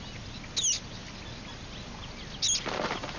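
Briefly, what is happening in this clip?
Reed warblers calling.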